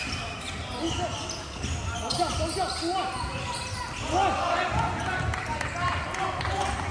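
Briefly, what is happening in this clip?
Basketball dribbled and bounced on a hardwood court during live play, echoing in a large sports hall. Indistinct shouts and chatter from players and courtside people run underneath.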